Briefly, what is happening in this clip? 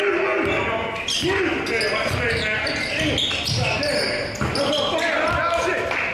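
Basketball bouncing and dribbling on a hardwood gym floor during a scrimmage, mixed with players' shouts and calls echoing in the large gym.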